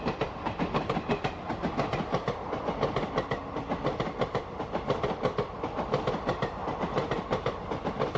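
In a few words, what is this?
passenger train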